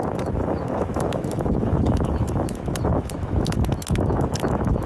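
Eating sounds: a metal fork clicking and scraping against a camp plate at irregular moments as it picks up food, with chewing close to the microphone.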